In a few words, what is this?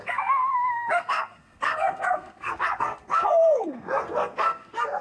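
dog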